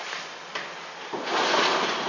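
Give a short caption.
Stainless steel refrigerator being pulled out from its alcove across the kitchen floor: several short sliding scrapes, with a couple of sharp knocks between them.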